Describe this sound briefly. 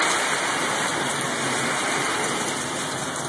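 Steady rain falling on a wet street and pavement, an even hiss throughout.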